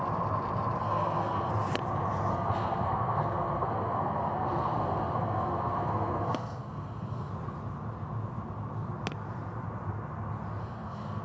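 Automatic tunnel car wash running: spinning cloth brushes and swinging cloth strips slapping over a car amid water spray and machinery, a steady loud din. The din drops noticeably about two-thirds of the way through, with a few sharp clicks scattered through.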